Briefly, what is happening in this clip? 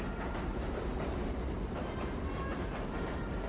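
New York City subway train pulling out of the station: a steady loud rumble with rapid rail-joint clickety-clack and a few louder clatters.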